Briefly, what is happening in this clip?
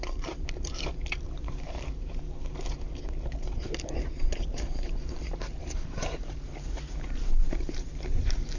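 Close-miked biting and chewing of a McDonald's crispy chicken sandwich on a sesame-seed bun, with many small crunches from the breaded patty and lettuce.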